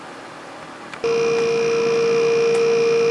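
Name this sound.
air compressor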